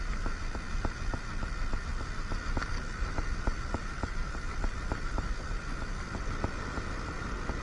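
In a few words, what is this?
fishing reel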